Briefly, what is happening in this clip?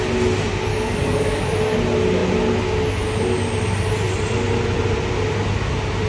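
Steady hum and hiss of a shop's ventilation and machinery, with faint tones that come and go.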